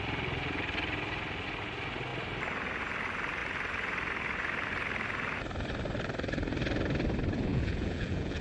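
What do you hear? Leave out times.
CH-53E Super Stallion heavy-lift helicopter hovering low overhead, its seven-blade main rotor and three turboshaft engines running loud and steady while a load is hooked up beneath it. The tone shifts abruptly a few times.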